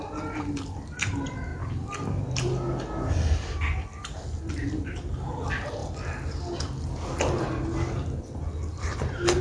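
A person chewing a mouthful of rice and noodles, with soft wet mouth sounds and scattered small clicks.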